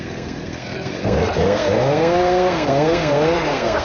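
Gas chainsaw engine revving: about a second in it rises sharply in pitch, then swells up and down several times as the throttle is worked.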